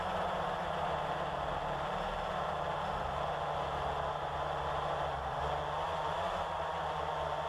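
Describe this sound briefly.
Blade 350 QX quadcopter's four brushless motors and propellers whining in flight, as heard from its onboard camera: a loud, steady whine whose several pitches waver up and down, over a low rumble.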